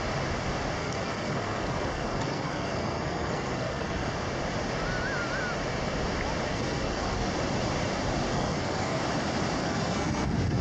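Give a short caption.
Ocean surf breaking and washing up a sandy beach, a steady rushing wash.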